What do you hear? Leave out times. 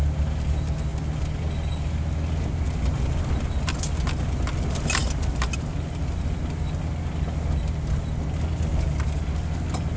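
Jeep Wrangler driving slowly off-road over dirt, heard from inside the cab.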